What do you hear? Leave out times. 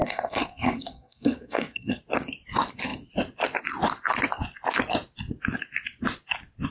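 Close-miked biting and chewing of a Pink Pig Bar (Dwaeji-bar), an ice cream bar with a crunchy pink-and-white crumb coating. Crisp crunching crackles come one after another, with short pauses between mouthfuls.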